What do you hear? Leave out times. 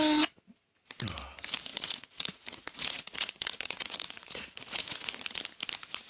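Paper packaging crinkling and rustling as it is handled and pulled apart by hand.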